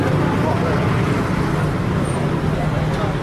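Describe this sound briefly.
Street traffic of motor scooters and cars.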